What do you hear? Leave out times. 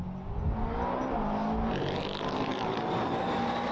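McLaren 720S GT3 EVO race car's twin-turbo V8 accelerating down the straight toward the listener. The engine note climbs in pitch and steps a couple of times as it shifts up, getting steadily louder.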